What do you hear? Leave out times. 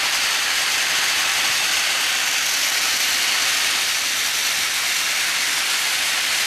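Many battery-powered toy trains running at once on plastic track: a steady whirring hiss of their small motors and wheels, with no clear rhythm.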